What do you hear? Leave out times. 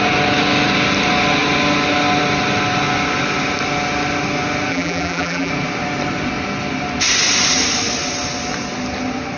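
Electric multiple-unit regional train standing at the platform, its onboard equipment humming steadily with several fixed tones.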